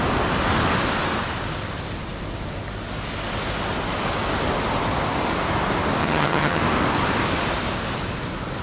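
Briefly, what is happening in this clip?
Small sea waves breaking and washing up a sandy beach.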